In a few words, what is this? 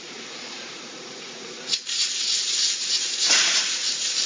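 welding arc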